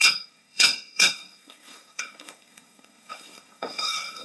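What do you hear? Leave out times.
Hammer blows on the top of a pipe sleeved over an axle shaft, each strike ringing: a few light taps.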